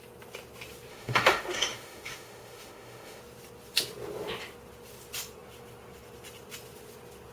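3D-printed plastic puzzle pieces being handled and fitted: a cluster of sharp clicks about a second in, then a knock with a brief rustle about three and a half seconds in as the cube is set down on the wooden desk, and one more click a little later.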